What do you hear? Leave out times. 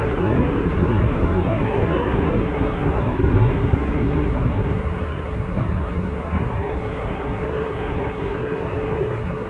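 Jet engines of a four-engined Airbus A380 airliner.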